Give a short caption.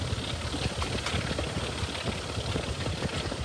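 Heritage diesel locomotive hauling a moving passenger train, its engine and the wheels running on the rails heard together from an open carriage window.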